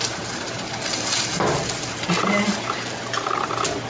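Egg omelet frying quietly in a nonstick pan while a plastic spatula scrapes and slides under its edges. There is one sharp knock of utensil or pan about one and a half seconds in.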